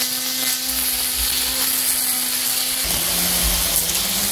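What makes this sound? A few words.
angle grinder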